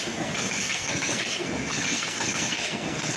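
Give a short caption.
A Rajdhani Express passenger train passing close at speed: a loud, steady rush of wheels on rail with a regular clickety-clack as the coaches' wheels cross the rail joints.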